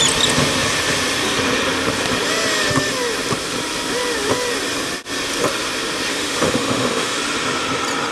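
Steady road and engine noise inside a moving car, picked up by a dashboard camera's microphone, with faint wavering pitched sounds, like distant singing or a radio, over it. The sound drops out for an instant about four and a half seconds in.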